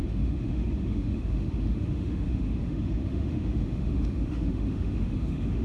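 Jet airliner cabin noise during landing: a steady low rumble of engines and airflow, with a faint steady whine above it.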